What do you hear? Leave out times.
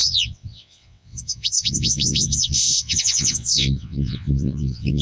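Caged European goldfinch singing: phrases of fast, high twittering and trills that repeat with short pauses between them. Low rumbling comes and goes underneath.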